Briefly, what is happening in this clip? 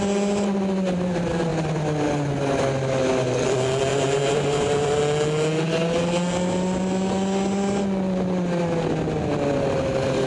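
Easykart's two-stroke engine at race speed.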